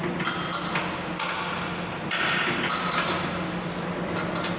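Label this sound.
roller shutter door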